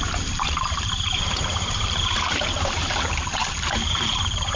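Rain-fed water running and trickling through a field channel, with scattered small knocks and splashes. An insect trills high and thin in stretches of about a second, three times.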